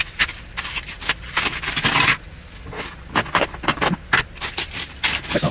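Hands sorting LEGO pieces among plastic bags and a small clear plastic tub on a tabletop: irregular light clicks, taps and short rustles of plastic.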